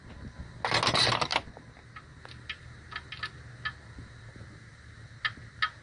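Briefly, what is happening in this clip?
Hand tools clicking and clinking on the steel rocker arms and lash adjusters of a Detroit DD15 diesel's valve train during valve-lash setting. Scattered single metallic clicks.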